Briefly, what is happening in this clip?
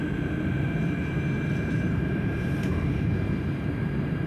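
Tram running along the line, heard from inside the car.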